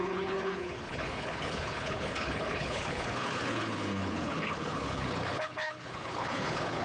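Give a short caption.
Classic lorries driving past one after another, their heavy engines running.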